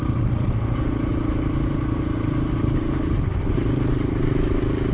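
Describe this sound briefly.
Yamaha TT-R125 trail bike's single-cylinder four-stroke engine running under way.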